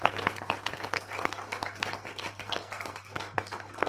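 Applause: a crowd of hands clapping densely, thinning out toward the end, over a low steady hum.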